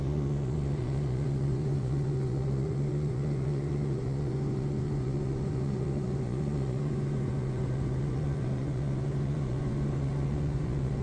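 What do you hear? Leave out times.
Robinson R44 Raven II helicopter running steadily, heard from inside the cockpit: a loud, even drone of engine and rotors with one strong low hum.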